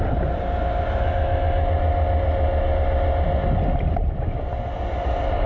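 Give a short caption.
Steady machinery hum heard underwater.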